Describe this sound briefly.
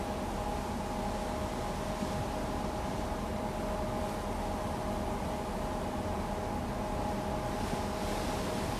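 Steady rush of foaming water churned up along a moving ship's side, under a steady hum of the ship's machinery that carries two held tones.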